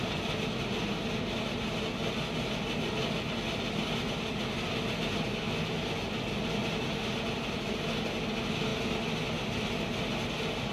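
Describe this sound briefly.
Vertical wood flour grinding mill and its cyclone blower running steadily, an even mechanical hum with hiss that holds constant throughout.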